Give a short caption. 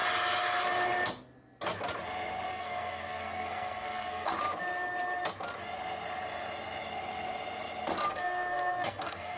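DataCard SD260L ID card printer printing the back side of a card.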